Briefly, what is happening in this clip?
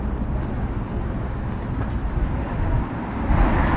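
City street traffic.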